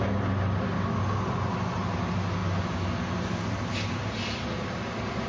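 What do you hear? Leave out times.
Scania 164L 580's V8 diesel running loud as the truck moves off and drives by, the engine note rising and falling as it pulls.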